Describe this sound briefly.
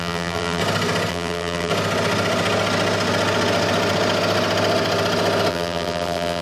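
Benchtop scroll saw running steadily, its thin blade moving up and down as it cuts a curve through thick plywood.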